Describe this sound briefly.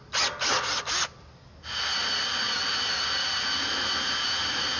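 Hand-held power drill running a cobalt twist bit through a steel track rail, cutting chips.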